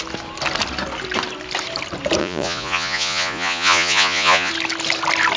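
Raw poultry feet splashing in a metal bowl of water as they are tipped in and rubbed clean by hand: water sloshing and trickling, with many small splashes and clicks.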